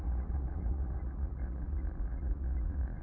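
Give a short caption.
Car engine and road rumble heard from inside the cabin as the car pulls away from a stop.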